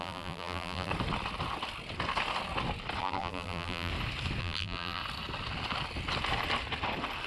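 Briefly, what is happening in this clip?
Mountain bike ridden downhill over a rough, rocky trail: tyres rolling over stones, with frequent irregular knocks and rattles from the chain and frame, and wind rushing past.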